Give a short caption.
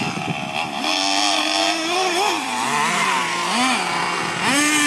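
Small two-stroke engines of radio-controlled buggies and a monster truck revving up and down.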